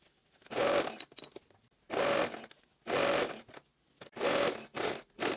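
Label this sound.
sewing machine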